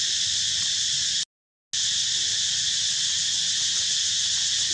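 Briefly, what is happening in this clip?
Steady, continuous drone of a forest insect chorus, several high-pitched layers held at an even level.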